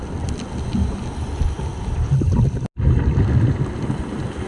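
Underwater rumble and water movement against the camera housing as the diver swims, with a brief drop to silence about three seconds in.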